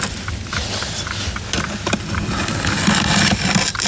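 A small hand tool scraping and picking at loose soil around a bomb casing: scattered light ticks and scratches, with a denser scratchy stretch about three seconds in.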